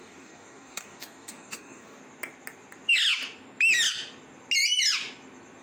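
Alexandrine parakeet giving three short, harsh squawks in quick succession about halfway through, after a few faint clicks.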